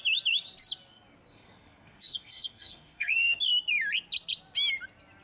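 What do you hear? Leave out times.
Black-bellied Oriental magpie-robin (kacer poci) singing hard, in quick phrases of chirps and sliding whistled notes with short pauses between them.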